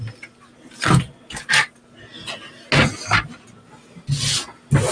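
Cardstock being handled and set down on a craft mat: a handful of light taps and clicks spread through, with a short soft paper rustle near the end.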